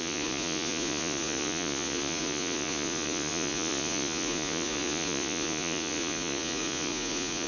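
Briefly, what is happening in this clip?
Air compressor running steadily to feed a drywall texture hopper gun, with the hiss of air and orange-peel mud spraying from the gun.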